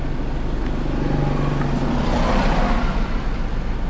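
A motor vehicle's engine passing close by, growing louder about one and a half seconds in and fading again about a second later, over a steady low rumble.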